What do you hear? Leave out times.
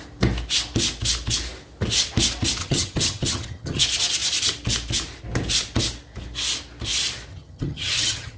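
Hand sanding with 400-grit sandpaper over a painted wooden windmill cutout.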